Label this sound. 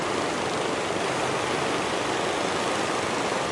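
surf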